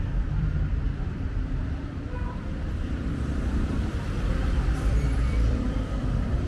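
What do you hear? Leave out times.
City street traffic: cars driving past close by, engine and tyre noise swelling and fading as vehicles pass, with a couple of brief high-pitched beeps.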